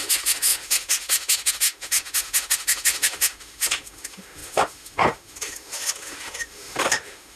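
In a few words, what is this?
ratchet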